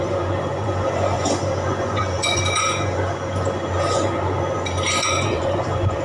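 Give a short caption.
Sips of mussel broth from a ceramic bowl.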